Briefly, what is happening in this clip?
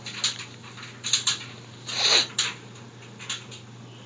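Dog sniffing and shifting at the floor with its nose down: a scatter of short sniffs and small taps.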